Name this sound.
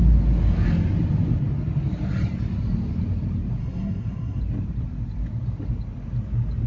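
vehicle engine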